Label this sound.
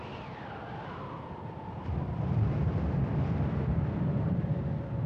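film soundtrack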